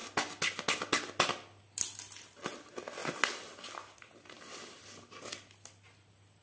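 Paper being slit with a small plastic cutter in quick strokes, about five sharp ticks a second, then, about two seconds in, paper tearing and crinkling as it is ripped open, fading to faint rustling.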